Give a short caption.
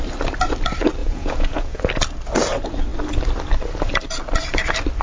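Eating sounds picked up close by a clip-on microphone: chewing on braised pork, with chopsticks clicking and scraping against the pot of sauce. There are many short sharp clicks throughout.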